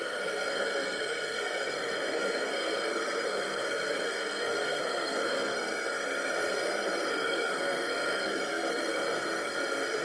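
Propane turkey-fryer burner firing into a small firebrick kiln: a steady, even rush of burner noise with a few faint steady tones in it. The kiln is holding a steel knife blade at heat past non-magnetic for hardening.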